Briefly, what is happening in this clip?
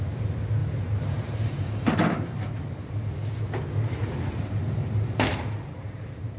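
Bystronic Bysprint laser cutting machine, retrofitted with a 6 kW fiber laser source, running with a steady low hum.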